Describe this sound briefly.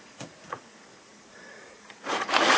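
Model railway container wagons running along the track, their wheels clattering and clicking over the rail joints.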